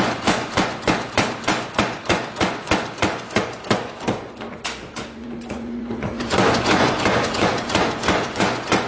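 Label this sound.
power hammer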